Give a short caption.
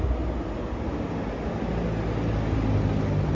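Diesel engine of a loaded sugarcane truck driving past close by.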